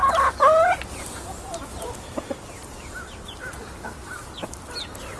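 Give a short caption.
A flock of backyard chickens clucking and calling as they feed, with a few longer rising calls among the clucks. Throughout are short sharp clicks of beaks pecking at food in a bowl.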